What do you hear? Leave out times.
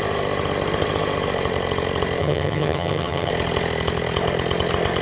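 Husqvarna 460 Rancher two-stroke chainsaw in an Alaskan chainsaw mill, running at full throttle as it rips along a cedar log, its pitch dipping repeatedly as it bogs under load.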